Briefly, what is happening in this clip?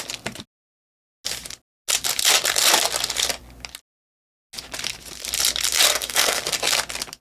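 Foil trading-card pack wrappers crinkling and tearing as the packs are ripped open by hand. The rustle comes in about five separate bursts, with complete silence between them.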